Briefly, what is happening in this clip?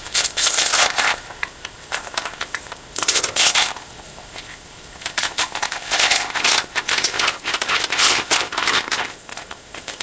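Plastic bag crinkling as it is cut open with kitchen scissors and handled, in several crackly bursts with short pauses between them.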